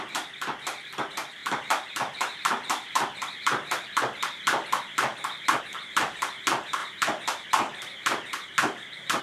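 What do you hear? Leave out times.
Jump rope slapping the floor in a rapid, even rhythm during double unders.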